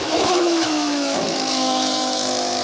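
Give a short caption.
Single-seater racing cars lapping during BOSS GP practice, their high-revving engines climbing and dropping in pitch with each gear change.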